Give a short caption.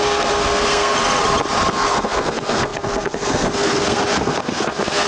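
Steady engine drone and road noise heard inside a moving truck's cab.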